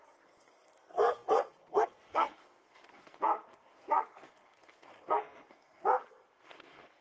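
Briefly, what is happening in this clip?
Sled-dog huskies barking: about twenty short, sharp barks, some single and some in quick runs.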